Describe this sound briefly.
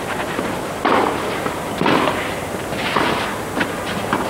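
Tennis ball being struck back and forth by rackets in a clay-court rally.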